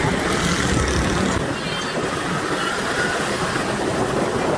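Traffic and road noise heard from a moving motorcycle: a steady rush of engine and tyre noise, with a low rumble that eases about one and a half seconds in.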